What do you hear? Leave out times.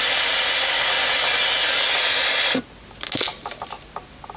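Amplified white noise from a noise generator, played through a germanium-transistor amplifier stage and its loudspeaker as a steady hiss.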